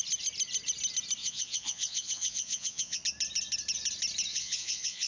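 Lovebird singing a long unbroken chatter of rapid, high chirps, about eight or nine a second, at a steady pace.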